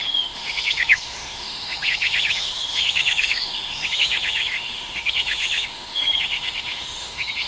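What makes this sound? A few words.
songbird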